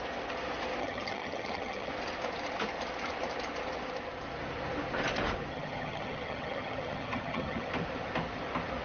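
Hot water poured from a kettle into a plastic pitcher of sugar. A single sharp knock comes about five and a half seconds in, and near the end a spoon clicks against the plastic pitcher as the sugar water is stirred.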